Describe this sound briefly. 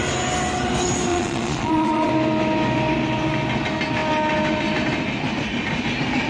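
An Indian Railways train approaching and running past.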